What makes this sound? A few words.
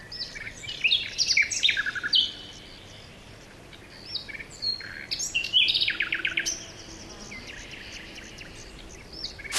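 rain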